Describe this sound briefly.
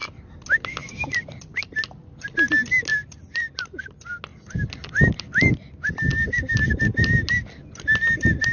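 A person whistling a wandering, sliding tune.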